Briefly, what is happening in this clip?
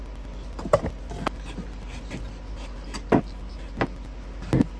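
Fiberglass mat being cut and handled into patch pieces: about six short, sharp snips and knocks.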